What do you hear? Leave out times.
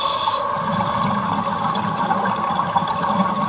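Scuba breathing heard underwater.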